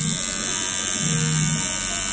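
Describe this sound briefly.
Tattoo machine buzzing steadily while its round liner needle runs along the outline of a tattoo on skin.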